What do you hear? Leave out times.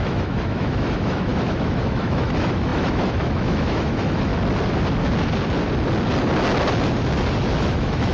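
Heavy wind rush buffeting a microphone held out of the window of a fast-moving train, over the steady rumble of the train running on the track.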